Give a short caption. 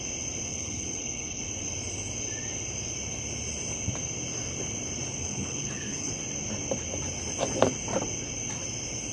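Steady chorus of crickets: two continuous high trills at different pitches, with faint short chirps now and then.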